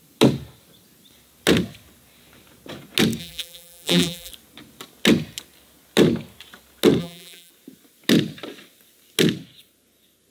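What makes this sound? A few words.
axe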